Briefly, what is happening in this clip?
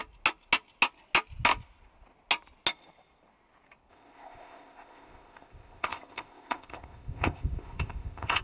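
Sharp metal-on-metal taps on a snowmobile's steel ski and its fittings.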